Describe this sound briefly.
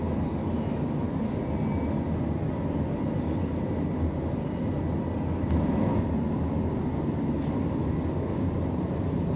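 Belt-driven bakery dough mixer running with a steady rumble and hum, as flour is tipped into its steel bowl.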